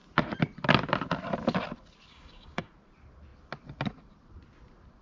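Hard plastic lawnmower grass-box parts being handled and knocked together: a quick cluster of clicks and knocks in the first two seconds, then a few single clicks.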